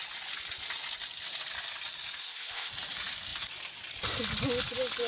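Water pouring and splashing, a steady hiss. A man's voice starts near the end.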